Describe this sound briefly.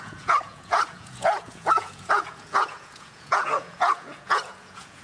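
A dog barking.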